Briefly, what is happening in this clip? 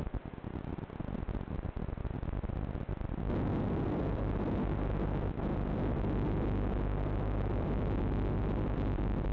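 FPV racing quadcopter's motors and propellers, heard through the onboard microphone over the analog video link: a loud, distorted, steady buzz that dips briefly a few times as the throttle changes.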